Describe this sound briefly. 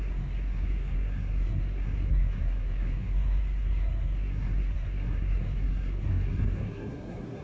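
Chevrolet Duramax 6.6-litre V8 turbodiesel idling, heard from inside the truck's cab as a steady low rumble with an even pulse.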